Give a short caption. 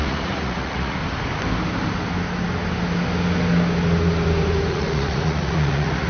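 Engine of a Hitachi diesel-electric locomotive running under load.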